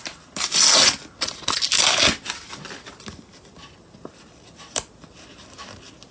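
Panini sticker packet being torn open: two quick rips of the wrapper about a second apart, followed by faint crinkling as the stickers are handled, and a single short click about four and a half seconds in.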